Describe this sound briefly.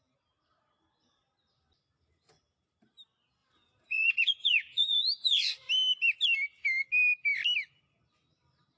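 Oriental magpie-robin singing.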